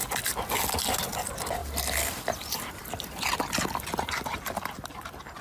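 A Labrador rooting and digging in loose garden soil: scraping dirt, crumbling clods and rustling leaves in quick irregular clicks, dying down near the end.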